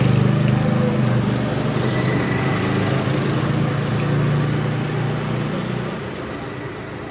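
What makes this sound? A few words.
vehicle engine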